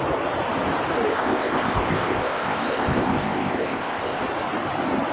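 Steady rush of falling water from an artificial waterfall.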